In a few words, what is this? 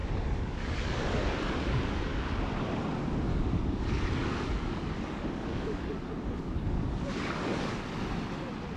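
ocean waves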